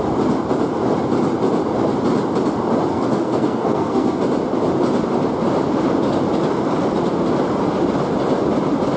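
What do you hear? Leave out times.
Hankyu electric commuter trains running over a steel girder rail bridge: a steady loud rumble of wheels on rails, with clickety-clack from the rail joints.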